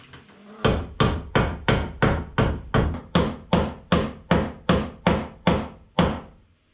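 A hammer striking into wooden wall framing in a steady run of about sixteen sharp blows, roughly three a second, as a fastener is driven home.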